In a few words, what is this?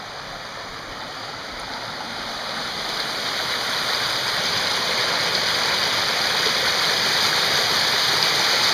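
creek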